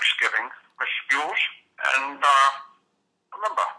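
Speech only: a man's voice speaking in a recorded telephone message, the words not caught by the transcript.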